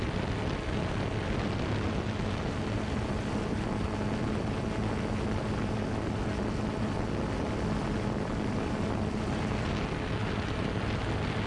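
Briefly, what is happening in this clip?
Quadcopter drone's motors and propellers humming steadily, heard close up from the camera on board, with a rushing noise over it. The hum's pitch shifts slightly a few times as the drone manoeuvres.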